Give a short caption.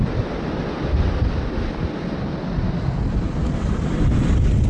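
Wind buffeting an action camera's microphone.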